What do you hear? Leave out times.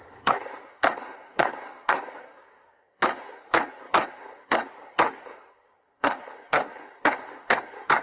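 Shot timer start beep.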